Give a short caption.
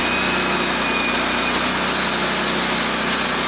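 Wood-Mizer LX150 portable band sawmill running at working speed, its engine a steady loud drone while the saw head travels along upright log rounds, cutting them into cookies.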